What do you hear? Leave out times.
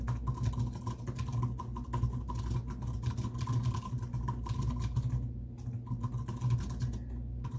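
Steady typing on a computer keyboard.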